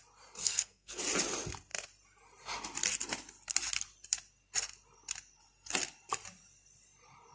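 Fingertips rubbing and scratching on a sheet of paper as they push small hard lumps around: a string of short, irregular rustles that stop in the last second.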